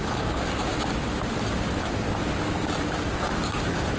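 Folded origami paper crackling and clicking as fingers pinch and press its creases, giving irregular small clicks over a steady hiss.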